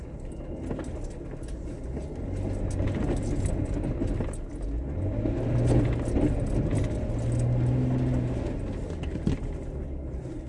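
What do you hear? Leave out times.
Jeep Wrangler JKU's V6 engine running while the Jeep drives through mud, heard from inside the cab.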